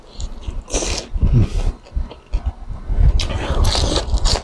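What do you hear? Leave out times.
A person biting into and chewing crispy deep-fried pork intestine (chicharon bulaklak) close to the microphone.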